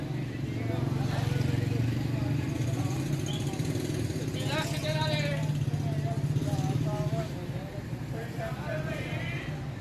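Street noise: a vehicle engine running steadily close by, dying away near the end, with indistinct voices of passers-by.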